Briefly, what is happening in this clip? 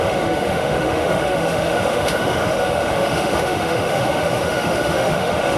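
Single-cylinder hot-bulb tractor engine running steadily with a fast, even exhaust beat.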